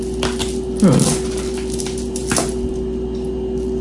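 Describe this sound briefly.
Yellow acrylic bead necklace being lifted and handled, its plastic beads giving a few light clicks over a steady low hum.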